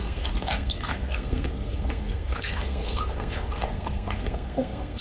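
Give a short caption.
A person chewing and eating a meal of mutton, egg and rice close to the microphone: irregular wet clicks and mouth smacks, over a steady low hum.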